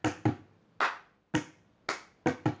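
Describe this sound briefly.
Hands playing a percussion rhythm on a tabletop: a pattern of sharp slaps and taps, some deeper and some brighter, at uneven but repeating spacing.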